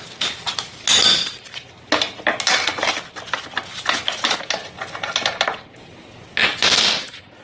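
Metal clinks and clicks as a socket and ratchet are handled and a spark plug is unscrewed by hand from a small two-stroke trimmer engine. The clinks come irregularly, and the two loudest, ringing ones come about half a second in and near the end.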